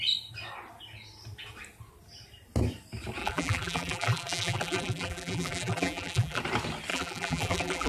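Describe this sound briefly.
A plastic whisk beating egg batter in a plastic bowl.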